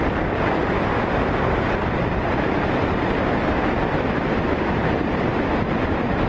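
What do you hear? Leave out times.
Steady rush of wind and road noise from a car driving up a winding mountain road, picked up by a vehicle-mounted action camera. No clear engine note stands out, and the level stays even throughout.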